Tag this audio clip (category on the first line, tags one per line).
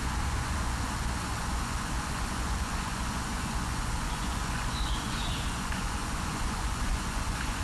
Soundscapes > Nature
nature
soundscape
natural-soundscape
alice-holt-forest
meadow
raspberry-pi
phenological-recording
field-recording